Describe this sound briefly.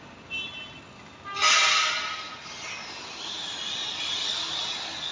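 Metal false-ceiling channels being worked at.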